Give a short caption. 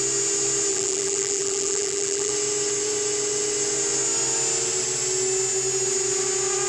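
FT250 quadcopter's brushless motors and propellers whining steadily, heard close up from the camera on the quad itself, several motors at slightly different pitches.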